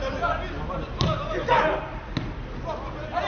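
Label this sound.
football kick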